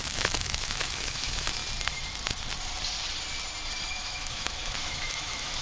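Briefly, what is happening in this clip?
Steady crackling hiss with scattered sharp clicks and a few faint high tones.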